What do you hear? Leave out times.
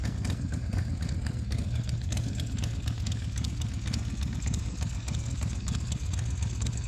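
The V-twin engine of a 2013 Bourget Fat Daddy chopper idling steadily with an even, low exhaust beat.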